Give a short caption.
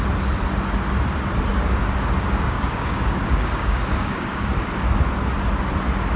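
Outdoor background.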